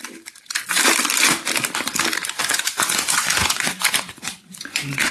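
Milka chocolate bar's purple outer wrapper and white inner wrapping being peeled open by hand, crinkling in irregular bursts that start about half a second in.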